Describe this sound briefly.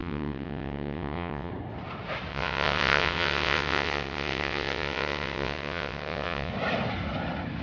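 Blue Angels F/A-18 jets roaring overhead in formation passes.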